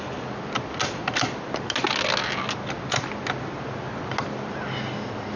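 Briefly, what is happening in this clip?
A single soft shot from a long-barrelled CZ 452 Ultra Lux .22 LR bolt-action rifle firing CCI Quiet subsonic ammunition.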